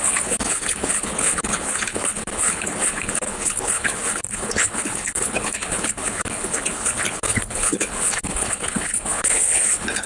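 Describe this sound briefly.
Close-up eating sounds.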